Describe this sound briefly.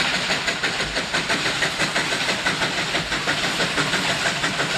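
Two Victorian Railways K-class 2-8-0 steam locomotives working hard as they pass, with a fast, even beat of exhaust chuffs.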